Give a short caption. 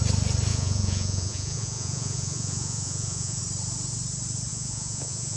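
Steady, high-pitched insect chorus.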